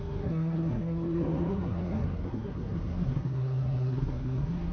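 Car engine heard from inside the cabin, pulling under hard acceleration, with its pitch dropping sharply about three seconds in as the next gear is engaged.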